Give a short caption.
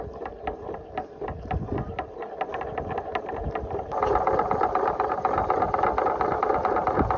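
Homemade windmill scarecrow made from a 6-litre plastic bottle spinning on a steel wire in the wind, making a rapid rattling clatter over a buzzing hum. This is the noise meant to repel birds and moles.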